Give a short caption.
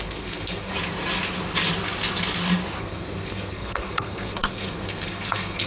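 Ball python shifting on loose wood-chip bedding as it swallows a mouse.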